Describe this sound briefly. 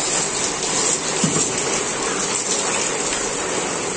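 Water pouring and splashing steadily over a goat carcass as it is rinsed, a continuous rushing hiss.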